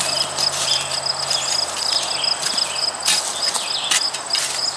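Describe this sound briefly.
Insects chirping in a steady, rapid, high-pitched pulsing trill, with a scattering of sharp knocks and scrapes.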